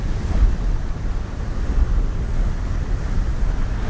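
Ocean surf on a beach, a steady rushing noise, with wind buffeting the microphone as a heavy low rumble.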